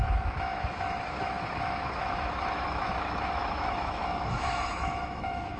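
A railway level-crossing alarm sounding a steady repeated tone, a few strokes a second, as a single-car diesel railcar approaches; the railcar's low running noise lies beneath it.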